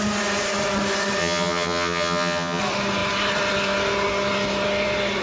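Two-stroke racing kart engines running at high revs as a pack of karts races, with one engine holding a steady high drone that dips in pitch just before the end.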